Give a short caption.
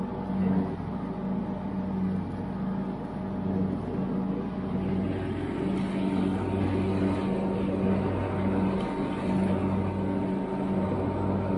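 A John Deere LX172 lawn tractor's single-cylinder engine running steadily while mowing.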